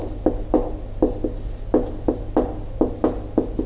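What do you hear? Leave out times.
Marker pen writing on a whiteboard.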